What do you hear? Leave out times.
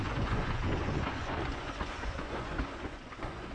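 Mountain bike descending a dirt trail at speed, heard from a camera on the rider: tyres rolling and skidding over dirt, with a constant run of rattles and knocks from the bike over bumps, under heavy wind rumble on the microphone.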